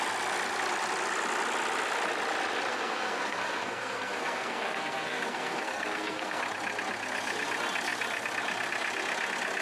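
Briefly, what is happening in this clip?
An engine running steadily.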